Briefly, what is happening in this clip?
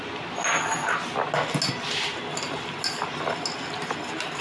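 A steel spoon clinking and knocking against a stainless steel saucepan of lemon squash syrup.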